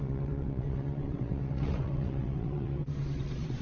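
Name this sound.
boat engine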